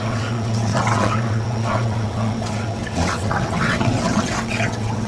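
Two English bulldogs and a puppy play-wrestling, giving scattered short breathy noises over a steady low hum.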